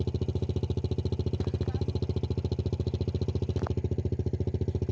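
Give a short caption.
Single-cylinder diesel engine of a two-wheel walking tractor (koyun) running steadily, with an even, rapid throb. A couple of sharp clicks and a brief voice come over it.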